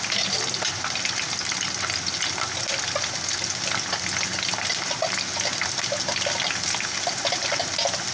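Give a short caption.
Raw potato fries shallow-frying in hot oil in a frying pan.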